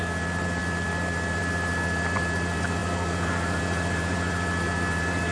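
Steady drone of a news helicopter's engine and rotor heard through the pilot's open radio microphone: an even low hum with a faint thin high tone held over it.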